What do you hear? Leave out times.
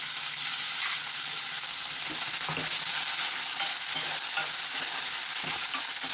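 Cubes of beef sizzling in a hot frying pan as they are stirred with a wooden spatula. A few knocks and two loud thumps come first.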